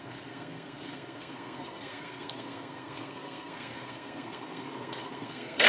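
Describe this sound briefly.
Kitchenware clinking.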